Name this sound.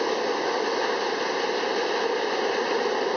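freight train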